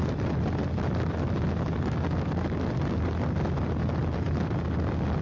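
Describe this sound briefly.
Steady rush of wind on the microphone of a handlebar-mounted camera on a Triumph Tiger 1050 at Autobahn speed, over the low, even drone of the bike's three-cylinder engine.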